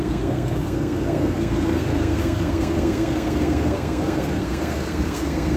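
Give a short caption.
Street traffic.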